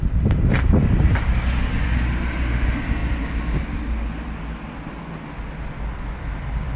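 Wind rumbling on a handheld action camera's microphone, with a few knocks from the camera being handled about half a second in.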